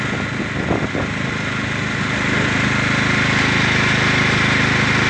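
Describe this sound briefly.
Small vehicle engine running steadily at an even pace.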